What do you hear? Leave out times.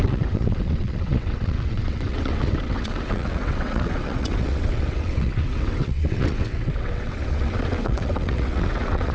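Steady rushing wind on an action camera's microphone over the rumble of a mountain bike's tyres rolling fast down a dirt trail, with a few brief knocks from the bike.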